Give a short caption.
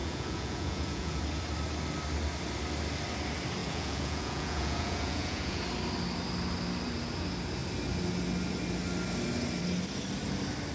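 Diesel multiple-unit passenger train rolling slowly past close by, its underfloor diesel engines running with a steady low drone over the rolling noise of the wheels.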